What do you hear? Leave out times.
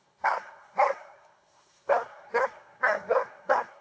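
East Siberian Laika barking steadily at a wild boar, the bay-barking of a hunting dog holding game.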